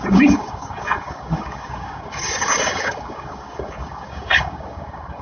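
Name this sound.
voice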